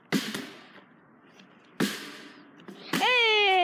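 A flipped plastic water bottle knocking down onto a metal mesh patio table: two quick knocks a third of a second in and another at about two seconds. Then, loudest of all, a child lets out one long cry that slides down in pitch.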